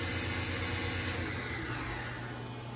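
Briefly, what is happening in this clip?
Spindle of a 1998 Fadal VMC4020HT vertical machining centre running at high speed with no cut: steady tones over a pulsing low hum.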